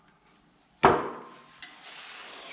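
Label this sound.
metal tools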